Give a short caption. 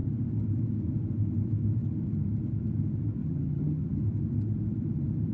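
Steady cabin noise of a Boeing 777-200ER in flight, heard from inside the cabin at a window seat: a low, even rumble of engines and airflow.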